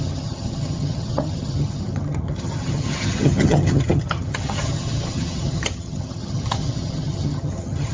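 Granulated sugar being poured from its bag into a kitchen container, with a few light clicks and a louder low knock of handling about three and a half seconds in.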